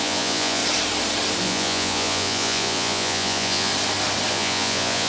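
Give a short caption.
Steady rush and hiss of aquarium water circulation from the tank filters and pumps, with a faint low hum under it.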